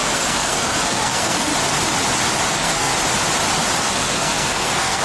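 Small waterfall cascading over rocks, a steady rush of falling water.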